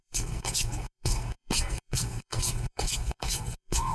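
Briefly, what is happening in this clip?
Trading cards being slid off a stack and flipped by hand, one at a time.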